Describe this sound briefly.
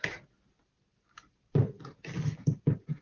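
Plastic back cover of an AT&T Calypso phone being pried off by hand. A faint rustle and a single click come first.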